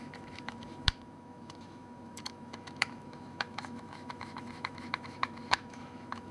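Small irregular clicks and ticks of a T6 Torx screwdriver turning self-tapping screws into a phone's metal mainboard cover, with the plastic case being handled, one sharper click about a second in.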